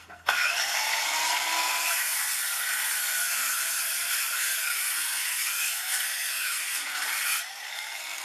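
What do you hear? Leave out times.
Handheld electric circular saw cutting through a piece of wood.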